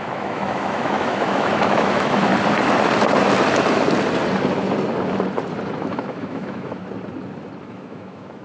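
Porsche Cayenne SUV driving past on a loose dirt track: tyre noise on gravel with its engine underneath, growing louder to a peak about three seconds in, then fading as it drives away.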